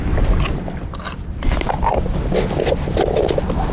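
Irregular small clicks and crunching handling noises, likely from a shredded Gulp soft bait being pulled off a fishing hook, over a steady low hum.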